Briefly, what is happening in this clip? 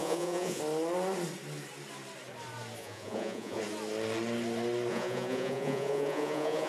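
Racing hatchback's engine at high revs on a slalom run, its pitch repeatedly climbing and dropping with gear changes and lifts for the cone chicanes.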